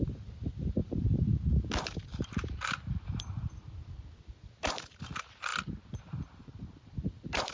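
Three shots from an Uberti 1873 Winchester lever-action short rifle firing 158-grain .38 Special rounds, spaced about three seconds apart. Each shot is followed under a second later by a quieter sharp clack, the lever being cycled to chamber the next round.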